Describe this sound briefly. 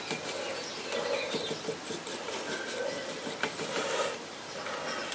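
Palette knife tapping and scraping on the palette and board while oil paint is picked up and worked, as a string of light clicks and scrapes.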